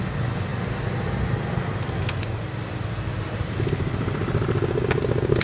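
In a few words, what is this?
SUV engine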